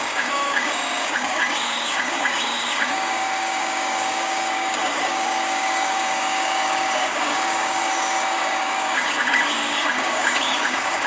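Stepper motors of a CNC pen plotter whining as they drive the pen across a copper-clad board, the steady tones changing pitch and stopping and starting with each short move, with quick high chirps between strokes.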